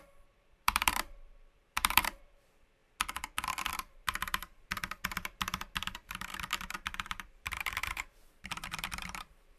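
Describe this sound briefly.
Typing on a Next Time 75 hotswap mechanical keyboard in stock form, before its foam and tape mods, fitted with Durock Moss linear switches and PBT keycaps.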